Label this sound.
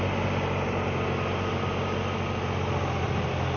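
tractor engine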